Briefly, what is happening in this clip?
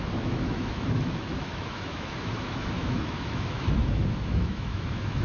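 Heavy rain falling steadily.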